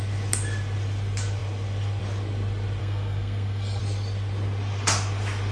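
A steady low hum from operating-room equipment, with a few faint clicks of small surgical instruments during stitching.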